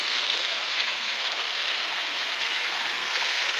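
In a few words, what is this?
stream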